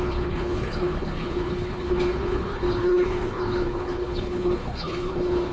Village street corner, traffic sound, Karaoke, Bird cry, Bread vendor